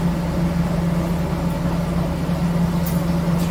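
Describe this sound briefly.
Car ferry's MWM diesel engine running steadily, a deep even drone with a strong low hum, heard through the wheelhouse.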